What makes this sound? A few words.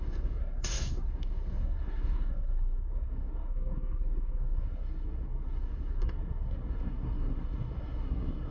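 truck engine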